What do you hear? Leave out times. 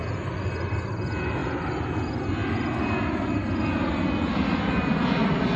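Twin-engine jet airliner passing low overhead.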